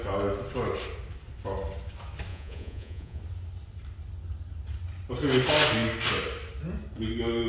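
A person's voice speaking in short, indistinct phrases over a steady low hum.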